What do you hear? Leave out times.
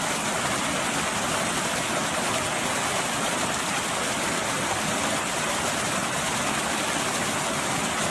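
Water pouring over a small waterfall into a churning pool: a steady, unbroken rush of white water.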